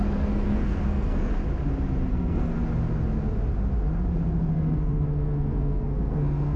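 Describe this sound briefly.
Turbocharged four-cylinder engine of a 2020 Honda Civic Si fitted with a 27Won W2 turbo, heard from inside the cabin while driven on a race track: the engine note climbs and drops several times as the car speeds up and slows, over a steady low road and tyre rumble.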